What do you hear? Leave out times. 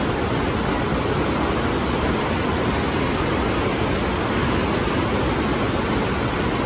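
FlowRider surf simulator running: a thin sheet of pumped water rushing steadily up and over the padded slope.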